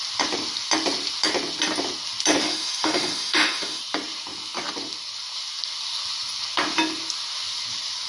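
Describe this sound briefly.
Chickpea and potato fritters shallow-frying in hot oil: a steady sizzle with many sharp crackling pops.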